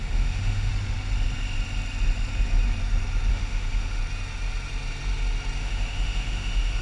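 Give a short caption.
Motorcycle engine running while riding, heard from a camera mounted on the bike, with heavy wind rumble on the microphone.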